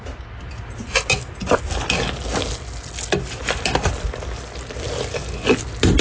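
A serving spoon stirring and scooping cooked rice in a pot: soft rustling with a series of scrapes and knocks against the pot, the loudest near the end.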